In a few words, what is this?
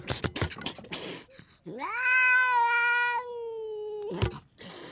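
cat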